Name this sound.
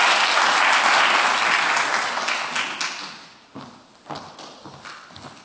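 applause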